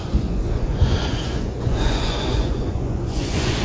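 A person breathing close to the microphone: soft hissy breaths rising and fading every second or so, over a low rumble.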